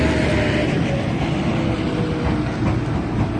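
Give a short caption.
A John Deere tractor's diesel engine runs steadily with a whine while hauling a loaded sugar beet trailer across the field.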